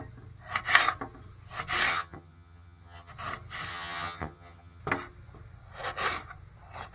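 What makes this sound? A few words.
scraping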